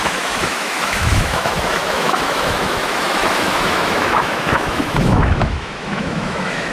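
Steady rushing hiss of a waterfall's stream, with wind buffeting the microphone in low rumbles about one and five seconds in.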